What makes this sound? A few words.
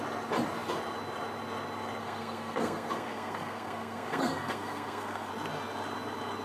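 printing press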